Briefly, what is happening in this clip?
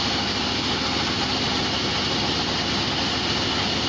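Large log band saw and its belt drive running steadily.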